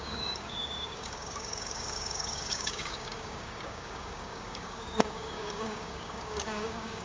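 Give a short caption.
Honey bees from a freshly installed package colony buzzing steadily around the open hive.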